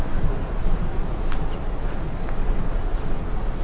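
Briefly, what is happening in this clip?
A steady, high-pitched insect chorus whose pitch shifts abruptly a few times, over faint low street rumble.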